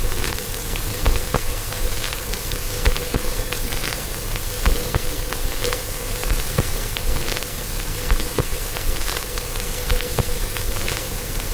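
Irregular sharp clicks, about one to two a second, over a steady hiss with a faint steady hum.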